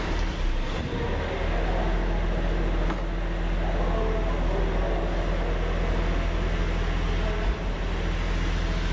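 Steady, loud low machine hum with several held low tones, and a short bump about seven and a half seconds in.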